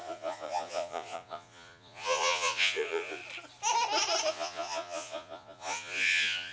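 Baby laughing in repeated bouts of quick, pulsed belly laughs, about four bouts broken by short pauses.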